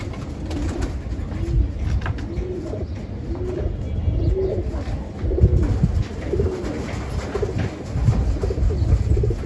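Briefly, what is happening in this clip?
Domestic pigeons cooing.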